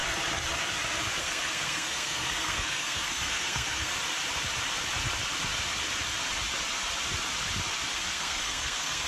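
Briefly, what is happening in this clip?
A halved whole fish frying in a pan of hot cooking oil.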